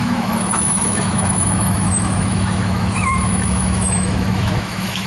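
A steady low mechanical hum, like a motor or engine running, with a faint thin high whistle on and off and a short chirp about three seconds in.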